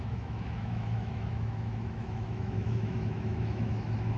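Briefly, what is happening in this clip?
A motor's steady low hum.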